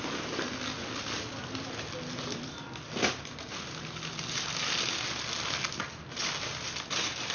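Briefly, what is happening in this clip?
Plastic bags and clear plastic wrapping rustling and crinkling as they are handled.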